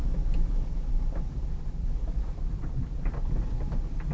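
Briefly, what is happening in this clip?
Low rumble of a Hyundai Terracan's 3.5 V6 and its tyres on a snowy track, heard inside the cabin, growing steadily quieter. Scattered small clicks and creaks run through it.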